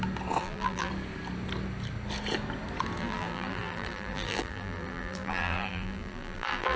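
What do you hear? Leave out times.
A person slurping and chewing cup noodles eaten with a spoon, with small clinks of the spoon against the cup.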